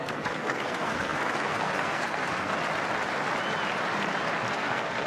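Large arena crowd applauding at the end of a boxing round: a steady wash of clapping.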